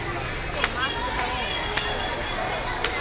八里渡船頭, Bali Dist., New Taipei City - Holiday
Holiday at the seaside park, Various shops sound, Sound consoles
Binaural recordings, Sony PCM D50 +Soundman OKM II